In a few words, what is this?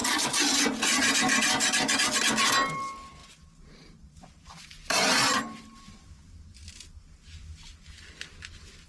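scraper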